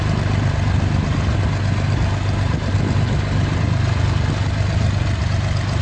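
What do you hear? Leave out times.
Cessna 175's Continental GO-300 geared six-cylinder engine, uncowled, running steadily on a ground run.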